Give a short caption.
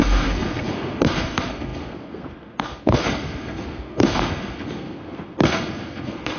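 Fireworks display.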